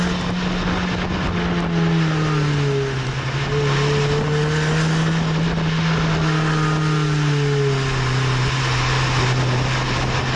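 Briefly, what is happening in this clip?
Nissan Note Nismo S's four-cylinder engine through its stock stainless-steel exhaust while driving, its note rising and falling repeatedly as the revs climb and drop.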